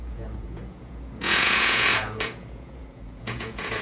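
Handling noise on a clip-on microphone worn on a robe as the wearer moves: a loud rustle lasting under a second, about one and a half seconds in, then a click and, near the end, a few more small clicks.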